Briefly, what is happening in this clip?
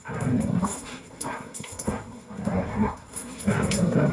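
Labrador retrievers play-fighting.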